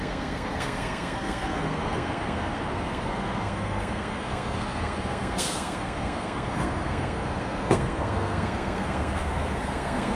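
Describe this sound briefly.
City street traffic: a steady rumble of passing cars and heavier vehicles.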